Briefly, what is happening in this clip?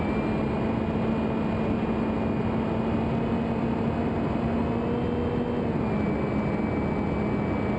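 Zephyr FPV flying wing in flight, recorded on board: its electric motor and propeller hum steadily under heavy wind rush on the microphone.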